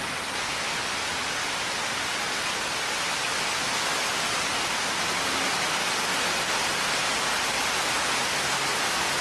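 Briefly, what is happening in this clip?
Heavy rain falling as a steady, even hiss that slowly grows louder.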